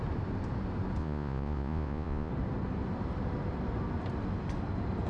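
Steady low rumble and hum heard from inside an airport passenger shuttle, with a couple of faint clicks about four seconds in.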